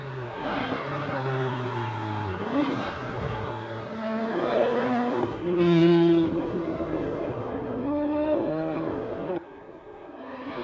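Ferrari 599 GTB Fiorano's naturally aspirated 6.0-litre V12 accelerating hard through the gears, its pitch climbing and then breaking at each shift. Near the end the sound drops off suddenly, then climbs again.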